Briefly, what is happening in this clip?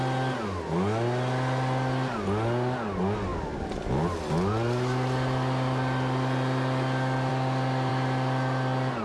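ECHO PB-8010 backpack leaf blower's two-stroke engine running at full throttle, dropping and rising in pitch several times as the throttle is eased off and squeezed again.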